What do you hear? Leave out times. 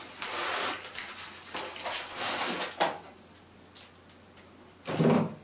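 Hand unpacking: plastic bag and cardboard packaging rustling and crinkling in short bursts.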